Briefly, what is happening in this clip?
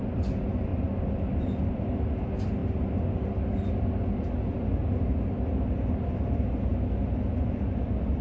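Cabin sound of a city seat bus on the move: a steady low rumble of engine and road noise with a constant engine hum.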